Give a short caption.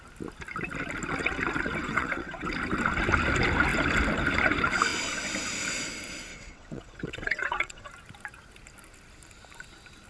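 A scuba diver breathing through an open-circuit regulator underwater.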